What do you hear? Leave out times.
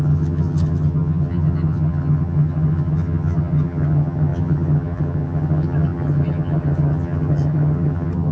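Steady cabin noise of a Boeing 747-8 airliner in flight, heard from an economy seat: a constant low rumble of engines and airflow. A few faint light rustles or clicks of handled snack packaging sit on top.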